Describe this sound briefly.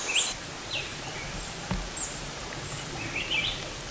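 Forest ambience.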